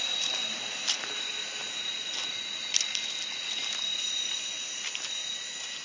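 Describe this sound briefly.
Freight train of intermodal well cars pulling away, its brakes and wheel flanges squealing in several steady high tones as it slows for a tight curve. The squeal fades steadily as the train recedes, with a few sharp clicks along the way.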